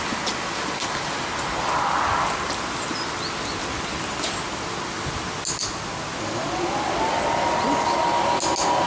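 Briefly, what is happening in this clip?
Dog-training clicker clicking.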